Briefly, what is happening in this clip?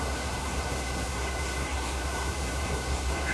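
A cat meowing.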